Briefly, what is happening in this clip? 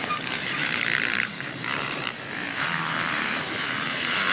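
Motocross motorcycles racing: engines revving up and down with the throttle as the bikes jump and pass, getting louder and fading again several times.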